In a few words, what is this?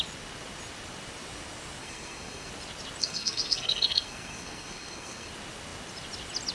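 wren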